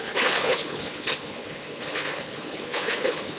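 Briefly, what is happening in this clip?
Multihead combination weigher running.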